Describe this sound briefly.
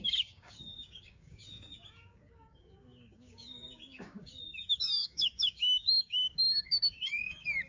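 Oriental magpie-robin (kacer poci) singing in four loud bouts of fast, varied high notes, with a few scattered notes in the pauses between them.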